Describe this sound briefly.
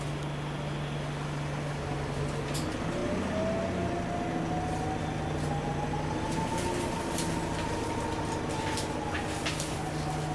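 Alexander Dennis Enviro400 Hybrid bus heard from on board.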